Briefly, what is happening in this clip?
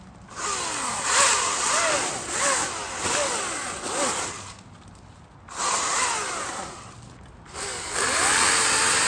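Atlas 80V cordless brushless chainsaw run in a string of short trigger bursts. Its electric motor whine rises as it spins up and sags as the chain bites into brush.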